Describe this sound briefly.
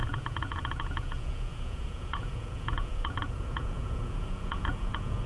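Car in motion on a wet road, heard from inside the cabin: a steady low rumble of engine and tyres. Clusters of small clicks and ticks come and go throughout.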